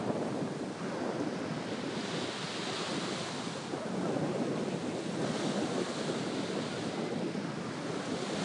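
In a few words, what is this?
ocean waves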